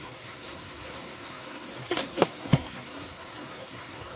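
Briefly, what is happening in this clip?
Shallow stream flowing steadily.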